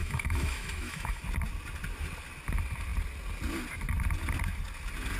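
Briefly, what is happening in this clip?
Two-stroke enduro motorcycle ridden over a rough dirt trail, heard from a helmet camera: engine revving, with wind buffeting the microphone and uneven low thumps from the bumpy ground.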